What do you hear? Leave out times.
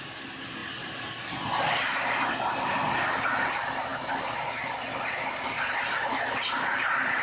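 Wet/dry shop vacuum running, a loud steady rush of air.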